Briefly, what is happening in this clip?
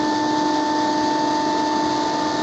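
Electric hydraulic pump unit of a rail transfer cart running as it works the tilting lifting table: a steady whine over a hiss. The whine shifts in pitch and level several times.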